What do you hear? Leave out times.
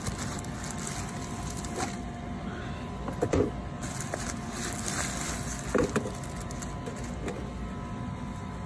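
Binocular packaging being unwrapped by hand: a cardboard box handled and a plastic bag crinkling in short bursts.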